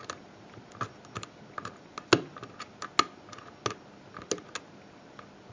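Irregular light metallic clicks of a hook pick lifting and dropping the pin stacks of a six-pin WILKA euro cylinder held under light tension, about two or three a second, with the sharpest click a little over two seconds in.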